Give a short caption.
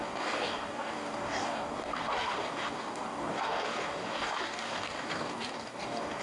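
Water running in a steady rush, rinsing something off a toddler's leg.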